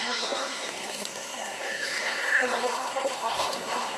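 Indistinct murmur of people's voices, too low to make out words, over a faint steady high-pitched hum.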